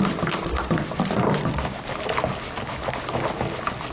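Wire whisk beating a thick, wet batter in a stainless steel bowl: quick, uneven taps and clicks of the wires against the metal over soft squelching.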